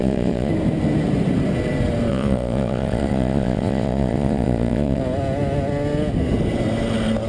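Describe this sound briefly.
Rotax Max 125 cc two-stroke kart engine heard close up on board, running hard.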